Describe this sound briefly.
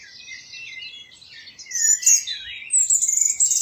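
Songbirds chirping and warbling, a dense chorus of many overlapping high calls with a couple of brief lulls.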